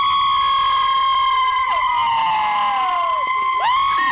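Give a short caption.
A group of cheerleaders screaming at the camera: one long, high, held scream that trails off with other voices sliding down.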